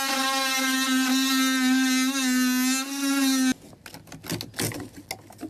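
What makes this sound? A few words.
power tool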